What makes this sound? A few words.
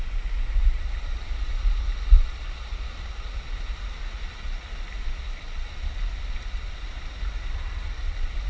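wind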